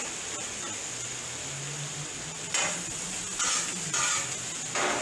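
Smashed potatoes and vegetables sizzling on a flat-top griddle, with a steady hiss. A metal spatula scrapes and taps on the griddle's steel surface four times in the second half as the potatoes are flipped.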